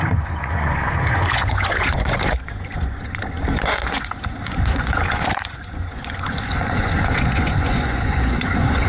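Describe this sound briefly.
River water splashing and gurgling right against the microphone as it is dipped in and out of the surface beside a paddled kayak, with a low rumble and many sharp knocks of water on the housing.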